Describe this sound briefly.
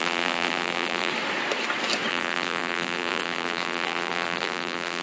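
Steady outdoor background hiss, with a few faint ticks now and then.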